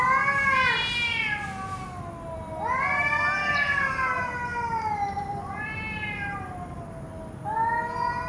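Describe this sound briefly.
Domestic cats in a standoff, yowling: about five long, wavering wails that rise and fall in pitch, an angry threat call. A faint high whine and soft ticking run underneath.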